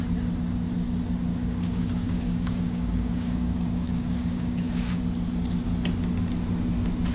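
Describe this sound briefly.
Steady low hum of running bench equipment, with several faint light clicks scattered through as multimeter probe tips touch and tap on a laptop motherboard.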